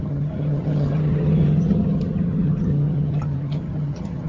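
A car engine running; its pitch and loudness climb to a peak about two seconds in, then drop back.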